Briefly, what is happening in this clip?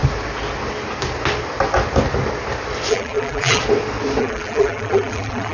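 Small clicks and knocks of a plug being pushed into a power-strip socket.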